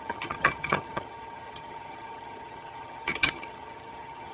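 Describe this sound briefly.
Light clicks and taps from handling the parts of a Shimano Tyrnos 10 II lever drag fishing reel during reassembly.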